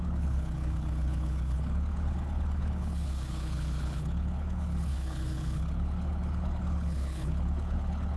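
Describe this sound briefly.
Trackless MT5 tractor engine running steadily with its front snowblower spinning and throwing snow.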